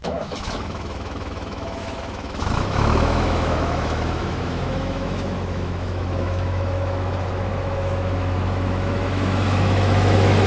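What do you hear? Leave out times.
Farm tractor's diesel engine running steadily, growing louder as it comes close.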